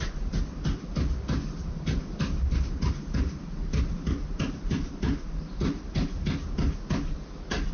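Ink pen drawing short vertical tally marks on paper: a quick, slightly irregular run of short scratching strokes, about three to four a second, with a brief pause near the end.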